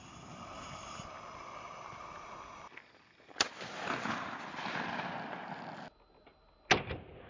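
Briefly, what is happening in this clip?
Single gunshots from an AR-style rifle and a pistol, between several bursts of a backpack flamethrower firing, each a loud, steady rush of flame.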